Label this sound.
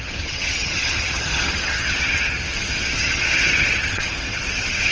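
waves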